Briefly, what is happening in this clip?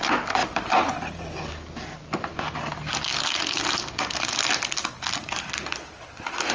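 Cardboard cat advent calendar being torn and rummaged open by hand.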